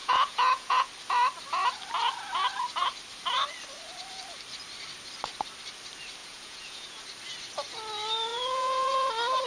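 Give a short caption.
Hens clucking.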